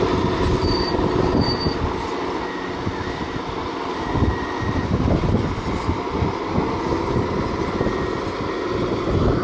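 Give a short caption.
Radio-controlled scale earthmoving machines working dirt: small electric drive motors and gearboxes whine, rising and falling in pitch. Clattering and crunching of tracks, gravel and stones runs under them.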